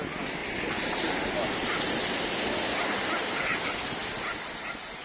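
Steady rushing wind noise buffeting the microphone, with faint voices under it.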